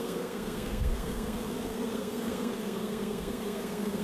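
Honey bees buzzing: a steady, even hum of many wings.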